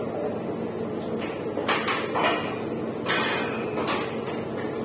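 A few short knocks and scrapes, like things being handled on a counter, over a steady background hum: around two seconds in, again just after, and a longer scrape a little past three seconds.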